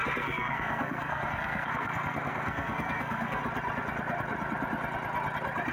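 Gasoline tamping rammer running at work: its small engine runs steadily while the foot plate pounds loose soil in a rapid, even rhythm of knocks, many per second.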